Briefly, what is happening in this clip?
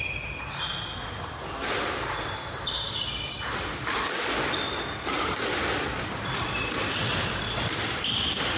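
Squash rally.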